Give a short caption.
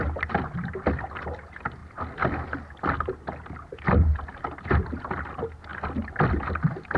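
Small waves lapping and slapping irregularly against a kayak's hull, close to the microphone.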